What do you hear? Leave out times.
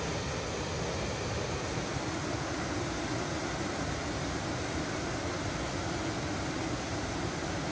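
A wide waterfall in flood with muddy water pouring over a long rock ledge, making a steady, unbroken rush like the sound of sea waves.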